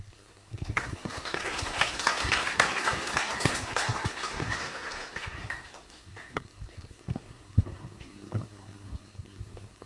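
Audience applauding, starting about a second in and dying away after about five seconds into a few scattered claps.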